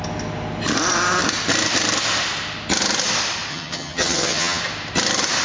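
Impact wrench firing in short hammering bursts about once a second, running lug nuts onto a wheel hub.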